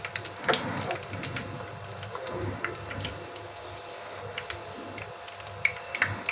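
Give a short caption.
Chicken samosas and spring rolls deep-frying in hot oil: a steady sizzle with irregular sharp crackles and pops.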